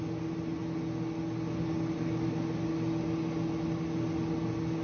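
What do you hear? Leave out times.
Steady machine hum with several held tones.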